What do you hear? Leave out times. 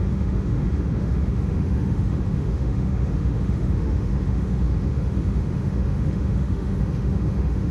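Airliner cabin noise during the landing: a steady, loud low rumble of the engines and airflow.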